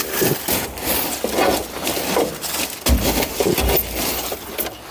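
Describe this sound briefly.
Burning wood and coals in an outdoor wood boiler's firebox being broken apart and stirred.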